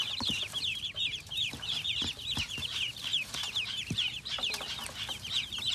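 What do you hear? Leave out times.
A brood of ducklings peeping together, many high, short chirps overlapping in a continuous chorus.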